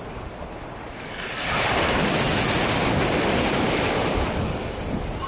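A sea wave breaking and washing through the shallows close by: the surf hiss swells about a second in and fades a few seconds later, over wind buffeting the microphone.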